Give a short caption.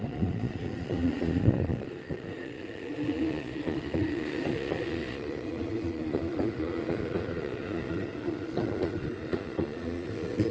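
Seibu 6000 series electric train pulling away from a station.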